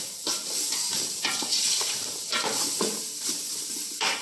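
A spoon stirring sliced cooked carrots and fried calabresa sausage in a metal pot, scraping and knocking against the pot several times a second, over the sizzle of the frying fat. The loudest knock comes near the end.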